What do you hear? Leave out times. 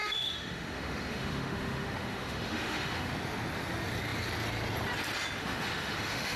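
Street traffic and a vehicle engine running close by.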